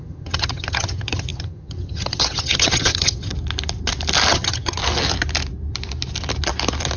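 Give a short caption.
Foil wrapper of a Panini Chronicles trading-card pack being torn open and crinkled by hand.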